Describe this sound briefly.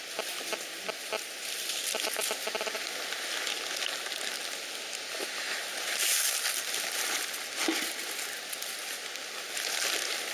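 Rustling and crackling of grass, moss and dry leaf litter under hands and feet on the forest floor.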